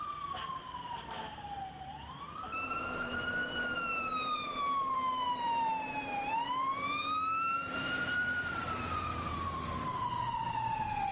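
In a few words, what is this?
siren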